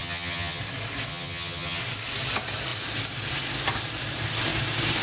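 Diced chicken sizzling as it fries in hot butter in a pan, a steady hiss, with a couple of sharp clicks about two and a half and four seconds in.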